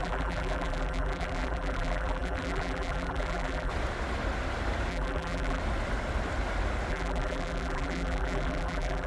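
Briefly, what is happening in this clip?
Creek water rushing steadily over rocks, with a steady low rumble underneath.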